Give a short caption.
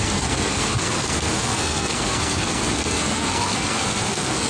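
Torrential rain falling steadily on grass and a paved path, an even hiss with faint drop ticks here and there.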